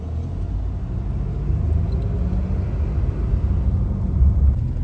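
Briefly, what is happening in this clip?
Low, steady rumble of a moving car's road and engine noise heard from inside the cabin.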